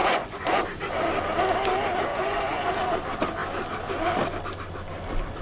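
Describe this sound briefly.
Traxxas TRX-4 scale crawler's electric motor and geared drivetrain whining close up, the pitch rising and falling with the throttle, with brief stops.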